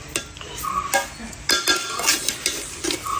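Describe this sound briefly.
Steel ladle stirring and turning cooked biryani rice in a large metal pot, with a rustling scrape through the rice and repeated sharp clinks of the ladle against the pot.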